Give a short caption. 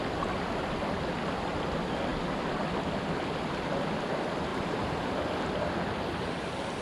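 Shallow stream water rushing steadily over cobbles and stones in a riffle.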